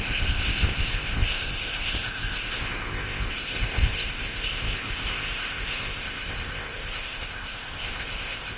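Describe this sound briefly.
Wind buffeting a camera mounted on a motorbike moving at road speed, over the steady sound of the bike's engine and tyres.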